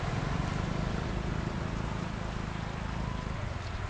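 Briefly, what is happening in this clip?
Steady rushing outdoor noise: wind buffeting the microphone over floodwater running across a road.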